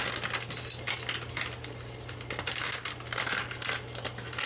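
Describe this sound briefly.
A measuring spoon clinks and scrapes against a spice container while onion powder is spooned into the sauce pot.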